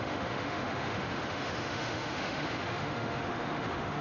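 Steady rushing machinery noise of a large industrial assembly hall, even and unbroken, with a faint high-pitched whine.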